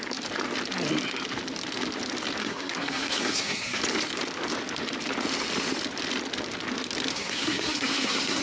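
Mountain bike ridden over a rough dirt trail: steady tyre noise on the ground, with a dense patter of clicks and rattles from the bike over bumps.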